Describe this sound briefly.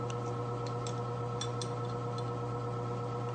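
Small, irregular metallic clicks from an adjustable pushrod on a Harley-Davidson being turned one hex face at a time with a wrench, over the steady hum of the shop furnace running.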